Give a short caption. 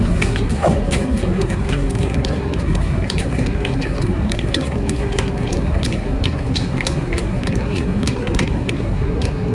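Piglet chewing a piece of food with its mouth open: many small sharp clicks over a steady low background hum.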